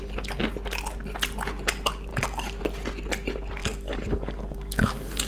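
Close-miked chewing of a mouthful of chicken burger, with irregular crunches and mouth clicks from the breaded chicken and bun.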